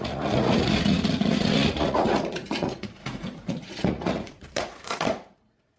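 Yellow utility knife slitting the packing tape on a cardboard box, with tape and cardboard scraping, then a few sharp knocks as the knife is set down on the table. The sound cuts out abruptly for about a second near the end.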